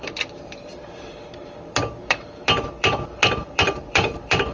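Hammer blows on a screwdriver set against a rusted-in brake caliper slide pin, driving the seized pin out of its bracket. A few light metal clinks come first, then eight sharp metallic strikes about three a second, each with a short ring.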